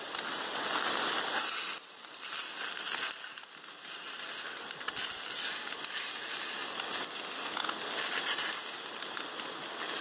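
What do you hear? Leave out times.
Eggs sizzling and crackling in oil on a hot carbon steel griddle over a camp stove, with a metal spatula scraping across the griddle as it slides under them.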